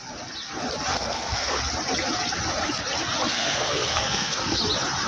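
Steady rush of water in a flash flood, louder from about a second in.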